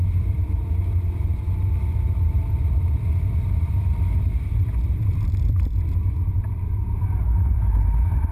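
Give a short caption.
Interior sound of a BMW E46 330i's 3.0-litre straight-six under hard driving, its revs rising and falling through the gears, under a constant heavy low rumble of road and wind noise in the cabin.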